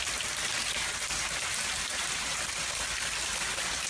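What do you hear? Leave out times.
Steady rain falling on a wet asphalt driveway and garden plants, an even hiss with many sharp drop hits close by.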